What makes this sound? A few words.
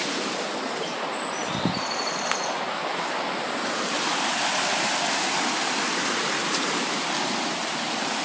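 running water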